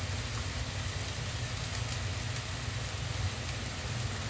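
Fish fillets sizzling steadily as they fry in olive oil in a pan, over a steady low hum.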